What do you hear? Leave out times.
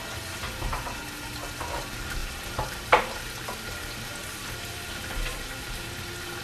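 Chicken pieces and garlic sizzling steadily in hot oil in a pot, with scattered sharp knocks of a wooden spoon against the pot as they are stirred.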